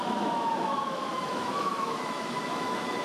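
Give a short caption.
Vienna U-Bahn subway train slowing into a station.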